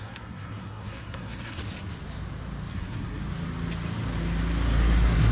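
Motor vehicle engine running, a low rumble that grows louder from about four seconds in as it draws near.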